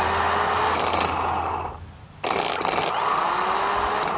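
Automotive starter motor run off the vehicle on battery power via jumper cables, spinning freely with a loud whir as its solenoid throws the pinion gear out. It runs twice, each time for about two and a half seconds, starting abruptly with a tone that rises as it spins up and a short stop in between. The pinion pushing out and turning shows the solenoid and motor both working.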